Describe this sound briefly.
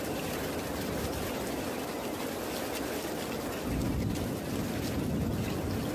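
Steady rain.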